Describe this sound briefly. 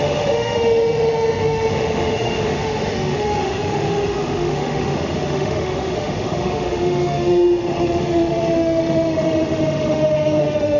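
Queensland Rail EMU electric train heard from inside the car: steady running noise of wheels on the rails with the whine of its ASEA traction equipment falling slowly in pitch, as the train slows for its next stop.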